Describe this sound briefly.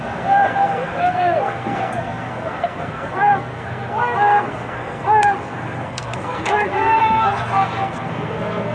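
Scattered shouts and calls of players and coaches across an outdoor lacrosse field, with a steady low hum underneath.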